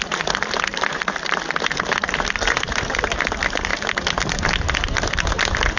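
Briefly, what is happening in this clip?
Crowd applauding, many hands clapping at once.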